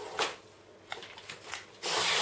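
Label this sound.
toy car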